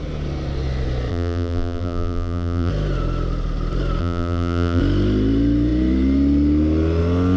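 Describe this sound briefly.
Benelli 302R's 300 cc parallel-twin engine, heard from the bike on the move. It holds a steady note.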